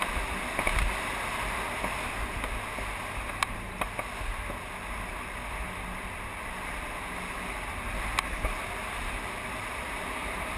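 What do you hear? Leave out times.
Trail bike running as it is ridden over a dirt forest track, heard as a steady noisy rush with wind on the microphone. A few sharp knocks come from the bike going over bumps.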